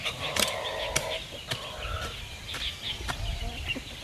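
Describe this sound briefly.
Hoe blade striking the soil again and again in sharp chops, with chickens clucking and small birds chirping in the background.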